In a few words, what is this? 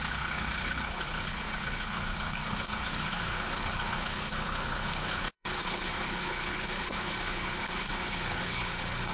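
car engine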